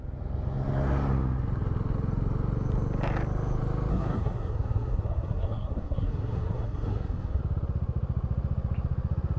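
Motorcycle engine running steadily at road speed, with a fast even firing pulse and wind rush on the rider's microphone.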